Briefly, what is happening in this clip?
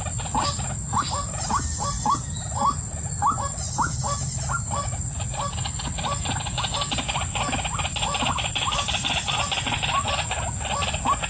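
White-breasted waterhen calling.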